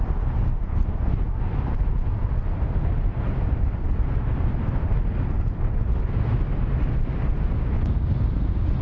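Strong blizzard wind, sustained at about 40 mph, buffeting the microphone: a loud, steady low rumble.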